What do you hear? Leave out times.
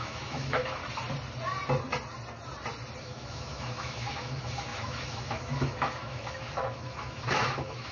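Dishes being washed by hand at a kitchen sink: tap water running steadily, with scattered clinks and knocks of plates and pans, a few of them ringing metal clanks.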